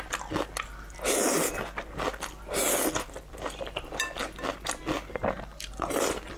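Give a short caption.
Close-miked eating of thick sauced noodles: wet chewing and smacking throughout.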